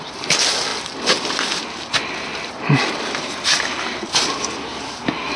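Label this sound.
footsteps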